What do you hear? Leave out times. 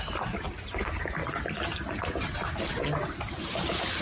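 African elephant calf sucking milk from a large feeding bottle: a continuous run of wet slurps and smacking clicks.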